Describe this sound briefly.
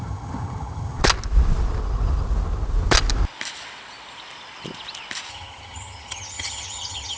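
Swiss Arms P1911 CO2 blowback BB pistol firing single shots.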